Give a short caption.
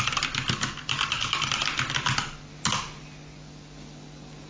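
Typing on a computer keyboard: a few scattered keystrokes.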